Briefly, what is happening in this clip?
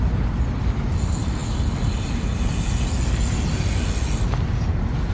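Steady low outdoor rumble.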